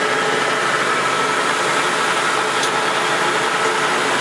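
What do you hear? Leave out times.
1969 Acme-Gridley RA6 six-spindle automatic screw machine running: a steady, dense mechanical noise with several steady tones.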